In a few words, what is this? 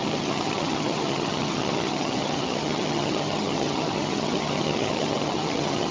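waterfall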